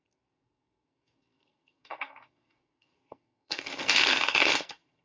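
A deck of tarot cards being shuffled by hand: a brief rustle about two seconds in, a small tap, then a loud shuffle of the cards lasting just over a second near the end.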